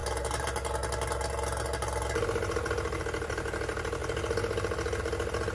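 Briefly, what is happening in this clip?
Yamaha 30D three-cylinder two-stroke outboard started by hand.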